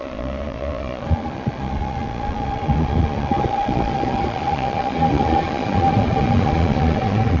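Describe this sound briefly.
NS double-deck electric passenger train running in along the platform.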